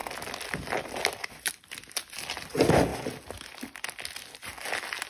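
Dried cornstarch crunching and crumbling as a hand squeezes it: a run of small crackles, with one louder squeezing crunch about two and a half seconds in.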